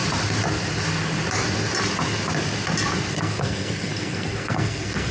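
Chicken, tomato and yogurt masala sizzling in a karahi while a spatula stirs it, scraping and clicking irregularly against the pan.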